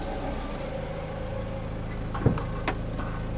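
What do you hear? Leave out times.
Crickets chirping in a steady, fast pulsing trill.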